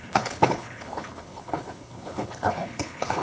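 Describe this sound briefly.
Small items being handled and packed into a tote.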